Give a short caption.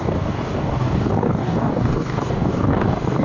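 Wind rushing over the microphone on a moving Yamaha R15 V3 motorcycle, over steady road and engine noise.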